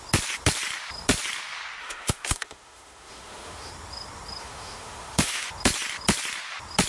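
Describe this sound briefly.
A string of about ten sharp rifle shots, each with a short echo.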